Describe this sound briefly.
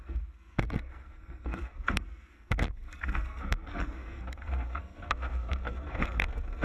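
Wind buffeting the microphone of a camera mounted on a surfboard, with water rushing and splashing under and around the board as a kiteboarder rides a wave. Spray and chop make many sharp ticks and splashes over a constant low rumble.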